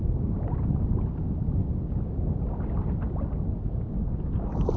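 Strong wind buffeting the microphone on a small open boat at sea: a steady low rumble with faint ticks and water splashes against the hull. A faint high hiss joins near the end.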